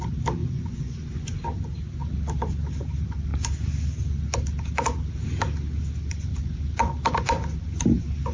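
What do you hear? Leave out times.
Scope-ring lapping bar coated in lapping compound, worked back and forth through the rifle's scope rings: a rapid, even run of gritty metal-on-metal scraping strokes.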